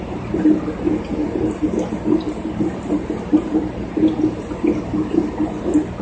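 Aquarium water circulation, most likely the filter: a steady, fluttering splash and bubble of moving water over a faint low hum.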